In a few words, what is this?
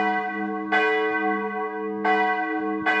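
church bell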